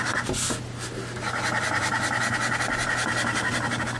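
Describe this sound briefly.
Fountain pen nib scratching across paper.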